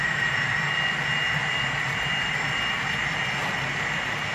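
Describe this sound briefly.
Model freight train led by Santa Fe SD40-2 locomotives running past on the layout track: a steady rolling and motor whine with a high steady tone, easing off slightly as the train moves away.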